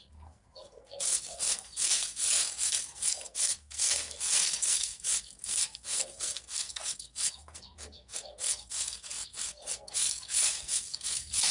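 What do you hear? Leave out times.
A broom sweeping a hard floor.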